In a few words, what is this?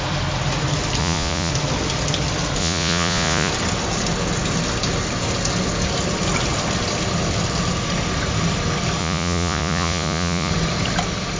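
water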